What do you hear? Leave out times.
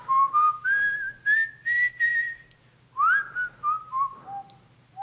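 A person whistling a slow tune of short notes, some sliding up in pitch, over a low steady hum. The tune is soundtrack whistling.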